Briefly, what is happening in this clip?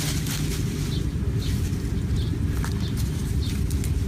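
Steady low rumble of outdoor background, with scattered light ticks and rustles as a thin stick is handled in the grass.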